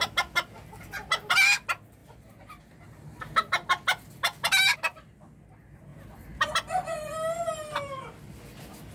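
Minohiki bantam chickens clucking in quick runs of short calls. About six and a half seconds in, a rooster gives one long crow that falls in pitch at the end.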